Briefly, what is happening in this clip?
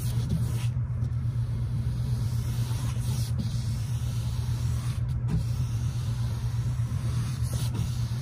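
Paintbrush bristles brushing paint onto a painted wall, a run of strokes with short gaps between them, over a steady low hum.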